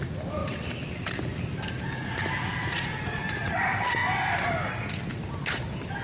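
A rooster crowing: one long crow about one and a half seconds in and a shorter one near the end, with a few sharp clicks in between.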